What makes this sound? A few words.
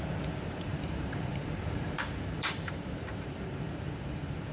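tableware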